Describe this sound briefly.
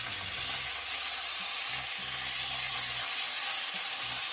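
Beef steak sizzling steadily as it sears in a stainless steel frying pan with garlic cloves.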